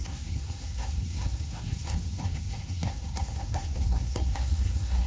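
Small irregular clicks and ticks as a worm-gear clamp is tightened down with an 8 mm driver, over a low rumble.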